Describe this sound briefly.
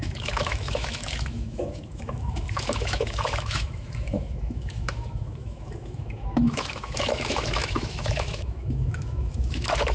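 Soaked lumps of soft sand crumbling apart in hands in a bucket of water: irregular sloshing, splashing and trickling as the pieces break and water runs off.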